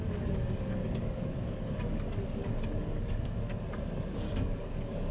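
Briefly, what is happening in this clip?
Diesel engine of a JCB telehandler running steadily, heard from inside its cab.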